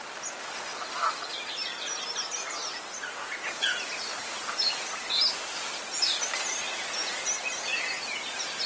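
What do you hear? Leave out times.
Wild birds calling and singing: many short high chirps and a few quick trills scattered throughout, over a steady hiss of outdoor background noise.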